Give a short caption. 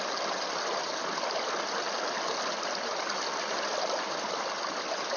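Babbling stream: water running steadily with a continuous splashing rush, dotted with small droplet ticks.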